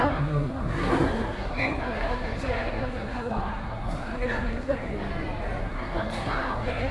麥當勞-高雄新大勇店, Yancheng Dist., Kaohsiung City - In the fast food restaurant
In the fast food restaurant(McDonald's )